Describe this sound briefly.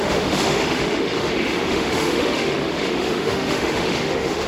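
New York City Subway train running on the track.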